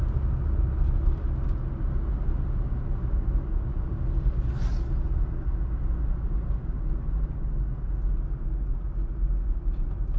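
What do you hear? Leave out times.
Car cabin noise while driving on an asphalt road: a steady low rumble from the engine and tyres.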